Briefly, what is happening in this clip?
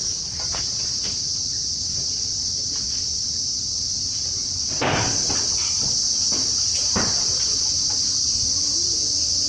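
Steady high-pitched chorus of insects.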